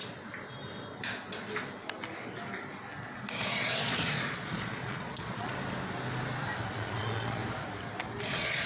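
Utility knife blade scraping through paper along a plastic ruler: a few scratchy cutting strokes, with light clicks between them.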